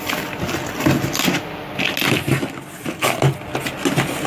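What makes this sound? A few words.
cardboard box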